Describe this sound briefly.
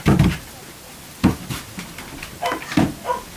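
Dog romping on a wooden floor.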